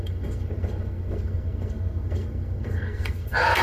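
A woman's sharp, breathy gasp near the end, over a quiet room with a steady low hum.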